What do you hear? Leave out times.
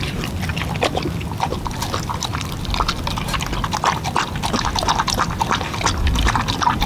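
A dog eating ground raw meat from a stainless steel bowl: wet chewing, smacking and lapping with many small clicks throughout.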